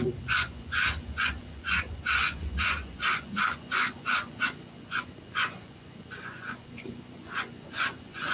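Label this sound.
razor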